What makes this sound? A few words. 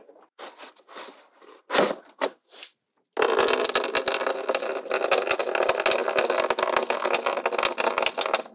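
pouring water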